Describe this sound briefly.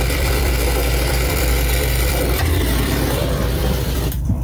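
Steady hiss of gas flowing from the brazing setup while a TEV is brazed into a freezer evaporator, over a low steady machine hum.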